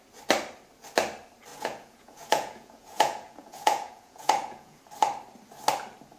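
Kitchen knife slicing a peeled cucumber into rounds on a plastic cutting board: about ten even chops, roughly one every two-thirds of a second, stopping near the end.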